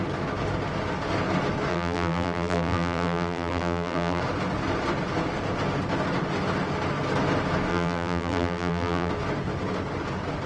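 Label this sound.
rain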